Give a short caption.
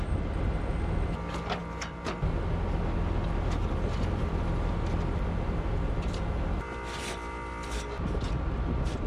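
Sharp clicks and metal clatter as screws come out and the sheet-metal top and louvered side panel of a Trane XR13 condenser cabinet are taken off, over a steady low mechanical hum.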